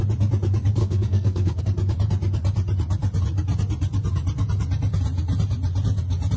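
Custom Chevrolet C10 pickup's engine running steadily at an even, low pitch with a fast pulsing exhaust beat.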